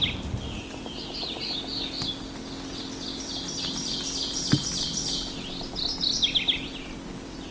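Songbirds singing in spring woodland. A long run of quick, high repeated notes fills the middle, with short clusters of falling notes at the start and near the end.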